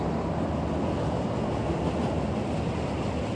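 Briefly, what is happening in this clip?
Elevated rail train passing close by.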